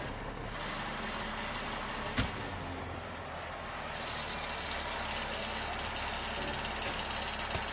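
An engine running steadily at a helicopter refuelling point, with a sharp click about two and a half seconds in, after which a steady low hum and a high hiss come in.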